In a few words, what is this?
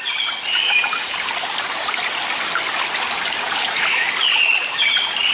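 stream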